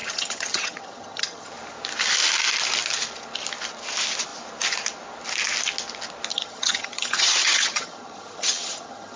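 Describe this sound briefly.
Kitchen work sounds from handling baking tools and ingredients.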